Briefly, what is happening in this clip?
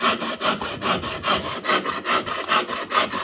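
Small hand saw cutting through a wooden board in quick back-and-forth strokes, in several runs with short pauses.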